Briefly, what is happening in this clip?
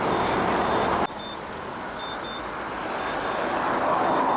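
City street traffic: cars passing one after another, swelling and fading.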